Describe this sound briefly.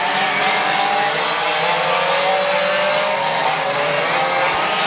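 A pack of two-stroke racing go-karts running at speed, many engines overlapping in wavering whines whose pitches rise and fall as the karts come past and pull away.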